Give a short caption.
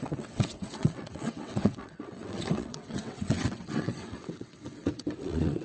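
Cardboard scraping, rustling and irregular tapping as a cat climbs through holes between cardboard boxes, with the phone brushing against the cardboard.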